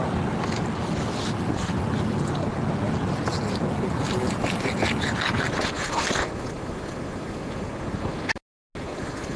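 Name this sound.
background noise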